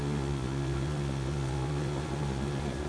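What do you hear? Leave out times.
A small fishing boat's motor running steadily while the boat is underway, an even droning hum with wind and water noise beneath it.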